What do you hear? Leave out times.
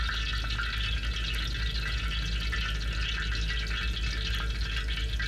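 A dove frying in shallow oil in a large metal disc pan over a wood fire: a steady sizzle.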